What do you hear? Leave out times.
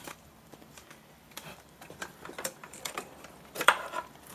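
Handling clicks and knocks as the battery charger's taped clip leads are moved and set down and a hand rests on the metal charger case.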